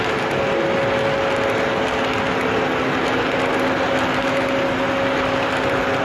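Model passenger train rolling past on curved track: a steady rumble of wheels on the rails with a faint, even hum underneath.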